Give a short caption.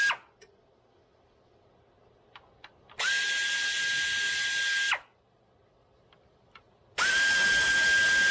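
Pneumatic air ratchet spinning out the 10 mm bolts that hold the radiator cooling fans: six runs of air hiss with a steady whine.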